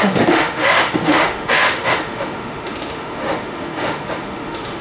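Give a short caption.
Handling noise.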